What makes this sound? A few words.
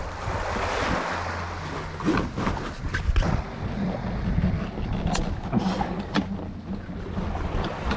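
waves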